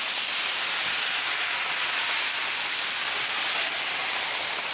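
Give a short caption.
Heavy rain falling steadily in a storm, a dense even hiss of drops striking the ground and plants.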